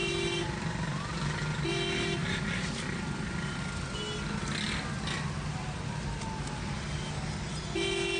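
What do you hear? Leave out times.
Stop-and-go traffic heard from inside a car: a steady low engine rumble.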